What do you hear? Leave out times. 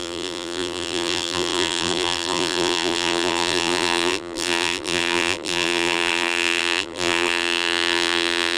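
Wood lathe running with a steady motor hum while a gouge cuts a spinning blank of walnut pieces set in blue-pigmented epoxy. The loud cutting noise is broken by brief gaps as the tool leaves the wood.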